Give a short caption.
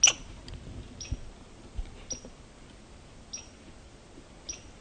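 American red squirrel calling.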